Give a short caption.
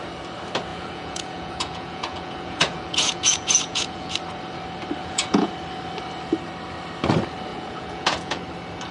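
Scattered metallic clicks, taps and clinks of hand tools and screws being handled, over a steady machine hum.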